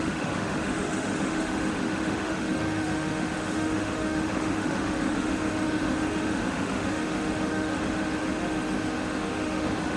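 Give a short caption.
A vehicle engine idling steadily: an even, unchanging hum with no revving.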